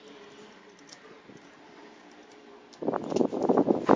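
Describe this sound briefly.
Small steel bolts, nuts and screws clinking and rattling against each other as they are handled and set down on a tile floor.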